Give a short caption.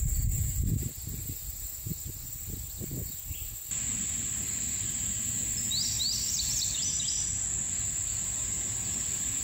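Insects trill steadily on one high pitch.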